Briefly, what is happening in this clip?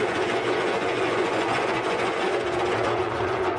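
X-Acto Teacher Pro electric pencil sharpener sharpening a wooden graphite pencil. A few light clicks as the pencil goes into the aperture.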